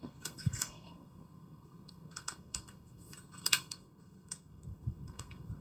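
Hands handling a plastic drone controller and thin copper foil sheets: scattered sharp clicks, taps and short crinkling rustles, the loudest a cluster of clicks about three and a half seconds in.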